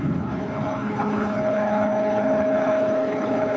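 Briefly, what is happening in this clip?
The crane machinery of a giant grab dredger runs with a steady whine of several held tones while the grab bucket is held aloft and turned.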